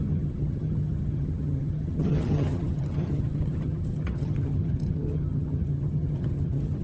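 Boeing 787-8 landing, heard from the economy cabin: a steady low rumble that turns louder and rougher about two seconds in, typical of touchdown and the start of the landing roll.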